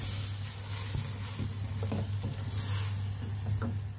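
Sugar snap peas, carrot and chicken in sauce sizzling in a wok, with a wooden spatula stirring and a few sharp clicks as it knocks the pan. The sizzle fades near the end, over a steady low hum.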